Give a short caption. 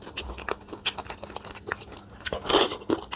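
Eating boiled crab: crab shell and meat crunching and cracking between the teeth.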